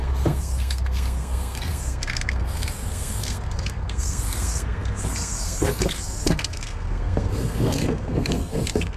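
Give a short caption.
Aerosol spray-paint can hissing in repeated short bursts as black paint is sprayed onto an OSB board, over a steady low rumble.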